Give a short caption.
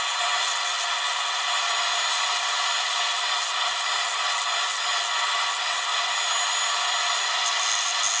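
Small belt grinder running steadily while a steel hammer head is pressed against the belt and ground.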